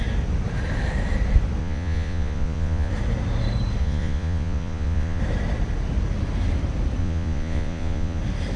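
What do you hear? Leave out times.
Steady low rumble of wind buffeting the camera microphone.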